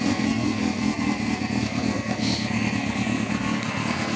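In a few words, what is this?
motorcycle engine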